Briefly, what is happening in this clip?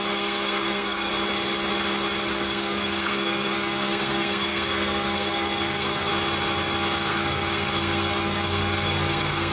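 Pressure washer running steadily, its motor and pump giving a constant whine while the jet of water hisses onto concrete.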